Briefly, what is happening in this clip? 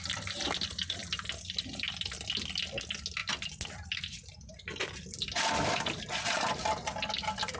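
Battered crabs deep-frying in a wok of hot oil: a steady, hissing sizzle with fine crackling.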